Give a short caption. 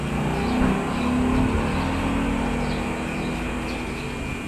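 Electric hair clippers running with a steady low hum while cutting hair, the pitch shifting now and then as the blade is worked through the hair.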